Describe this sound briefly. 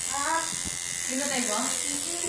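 Electric tattoo machine buzzing steadily as the needle works into the skin, with voices talking over it at times.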